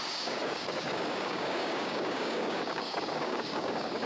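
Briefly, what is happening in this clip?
Boeing 757's jet engines at taxi power.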